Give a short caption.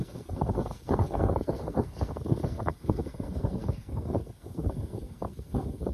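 Wind buffeting the phone microphone in heavy, uneven gusts, with irregular crunches and rustles as the otter is handled in the snow.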